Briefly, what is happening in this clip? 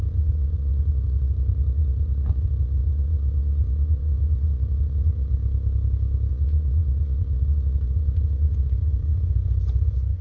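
Honda Civic four-cylinder engine running at low speed.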